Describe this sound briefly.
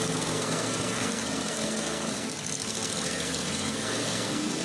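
Mega truck engines running hard at high revs under load as two trucks pull against each other in a tug-of-war.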